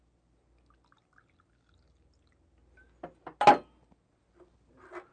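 Brewed coffee poured quietly from a glass server into a small tasting glass, then a loud glass knock a little over halfway through as the server is set down on the wooden table, followed by a few light clinks of small glasses.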